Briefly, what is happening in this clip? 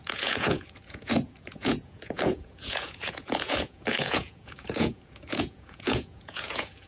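Hands squeezing, stretching and pressing thick glossy slime, giving clusters of sticky crackles and small pops.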